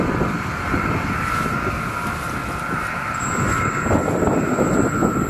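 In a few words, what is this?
train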